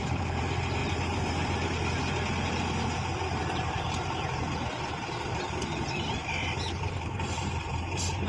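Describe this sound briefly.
Distant light truck's engine running steadily at low revs as the truck creeps slowly through a slalom of poles.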